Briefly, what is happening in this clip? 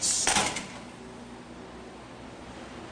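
Automated Packaging H-100 semi-automatic bag sealer cycling bag after bag.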